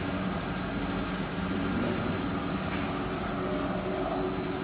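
Fried snack production line machinery running: a loud, even mechanical din with a low hum and a steady high whine.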